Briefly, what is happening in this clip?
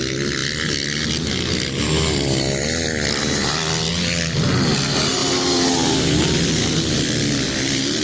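Several 230cc dirt bikes racing on a dirt track. Their engines rev up and down as the riders work the throttle through the course, and the overlapping pitches keep rising and falling.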